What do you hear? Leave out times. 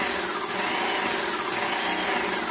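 Airless paint sprayer in use. The pump hums steadily.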